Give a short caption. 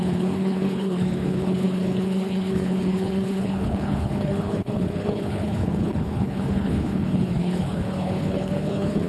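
DJI Phantom 2 quadcopter's motors and propellers whirring, heard from the camera on board.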